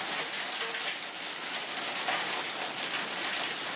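Dime-sized hail coming down hard, a dense, steady clatter of many small impacts on solar panels and the yard.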